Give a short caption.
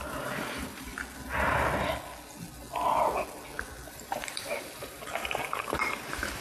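A person eating abalone rice porridge.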